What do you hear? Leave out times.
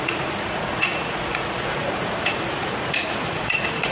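Irregular sharp metallic clicks and clinks, about a dozen, as metal tools and parts knock against the valve train of a Kubota Z851 two-cylinder diesel's cylinder head during reassembly.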